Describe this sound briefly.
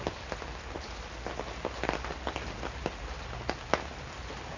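Steady rain pattering on a surface, with many separate sharp drop taps.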